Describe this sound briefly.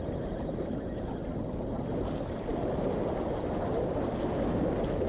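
Steady low rushing of wind and sea water washing among concrete breakwater tetrapods, with wind rumbling on the microphone.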